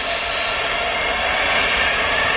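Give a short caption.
Boeing 757's twin Rolls-Royce RB211-535 turbofans spooling up to takeoff power.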